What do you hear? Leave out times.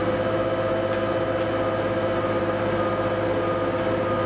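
Diesel engine of a Liebherr LTM 1750-9.1 mobile crane running steadily.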